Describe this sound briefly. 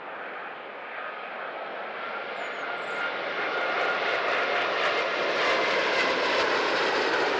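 Twin-engine jet airliners on landing approach.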